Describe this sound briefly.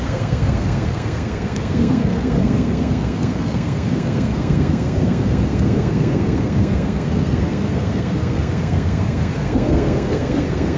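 Heavy rain falling steadily through a thunderstorm.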